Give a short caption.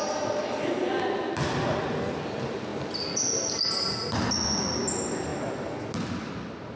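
Basketball game in a large gymnasium: the ball bouncing on the wooden floor again and again, with players' voices calling out across the reverberant hall.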